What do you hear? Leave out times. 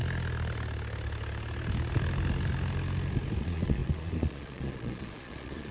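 Farm tractor diesel engines running in deep mud, a steady low engine note.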